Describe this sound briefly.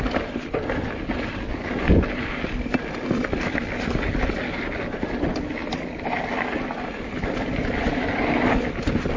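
Mountain bike rolling along a dirt singletrack trail: steady tyre and drivetrain noise, broken by frequent short knocks and rattles as it goes over bumps.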